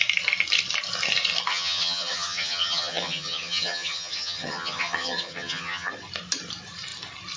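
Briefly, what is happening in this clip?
Crushed garlic sizzling as it hits hot oil with mustard seeds and cumin in an aluminium pressure cooker.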